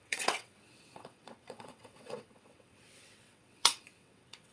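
Eggs cracked against the rim of a plastic mixing bowl: a sharp crack about half a second in and a louder single crack near the end, with a few faint shell clicks between.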